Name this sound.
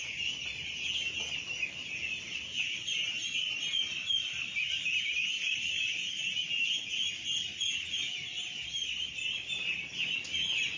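duckling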